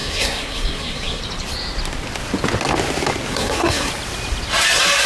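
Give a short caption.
A fishing pole being handled and pushed out over the water: a few sharp clicks and knocks.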